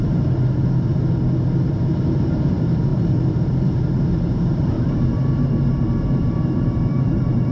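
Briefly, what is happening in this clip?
Steady loud drone of a Boeing 777-200ER's twin Pratt & Whitney PW4000-series turbofans and airflow, heard from inside the cabin.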